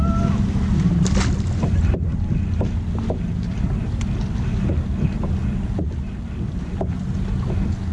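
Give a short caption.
Wind rumbling on the microphone over water moving around a plastic kayak.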